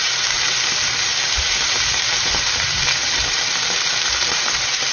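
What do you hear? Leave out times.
Salmon fillets sizzling in hot oil in a cast iron skillet, a steady loud frying hiss.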